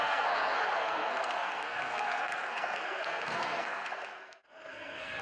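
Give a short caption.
Futsal match sound in a large sports hall: the ball thudding off players' feet and bouncing on the hard court, with shouting voices echoing.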